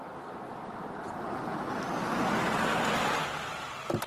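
A car, a limousine, driving up and stopping: a steady engine and road noise that grows louder to a peak about three seconds in, then drops away as it comes to rest.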